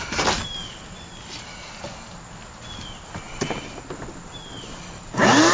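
An electric vacuum cleaner switches on about five seconds in, its motor whine rising quickly to a steady high pitch over loud rushing air. Before that, only faint clicks and knocks.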